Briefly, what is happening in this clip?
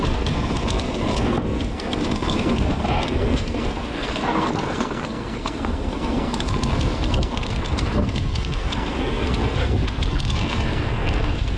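Mountain bike rolling fast down a dirt trail: tyres crunching and crackling over packed earth and loose leaves, the bike rattling, with wind buffeting the camera microphone.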